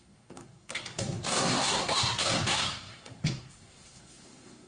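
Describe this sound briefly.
Cordless impact driver run in about four short bursts, backing out door panel and armrest screws.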